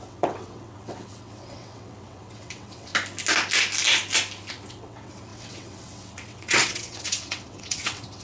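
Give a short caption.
Raw carrots snapping and crunching under the soles and heels of stiletto pumps on a tiled floor, in irregular clusters of sharp cracks with short pauses between.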